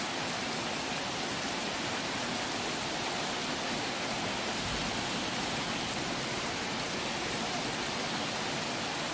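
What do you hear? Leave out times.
Heavy tropical downpour: a steady, unbroken hiss of hard rain falling on the road, grass and vehicles.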